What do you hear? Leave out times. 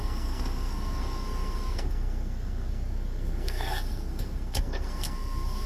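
Audi Q7's panoramic sunroof sliding open under its electric motor.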